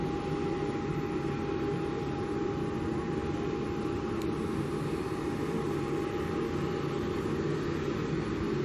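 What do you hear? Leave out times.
Steady low engine rumble.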